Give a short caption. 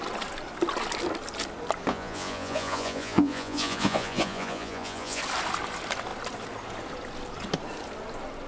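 Water splashing and sloshing in irregular bursts as cooked thin wheat noodles are drained in a plastic colander and rinsed by hand in a basin of water, with scattered clicks of plastic being handled.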